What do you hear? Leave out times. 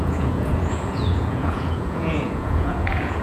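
Footsteps on loose gravel, with scattered sharp clicks of stones over a steady low background rumble and faint indistinct voices.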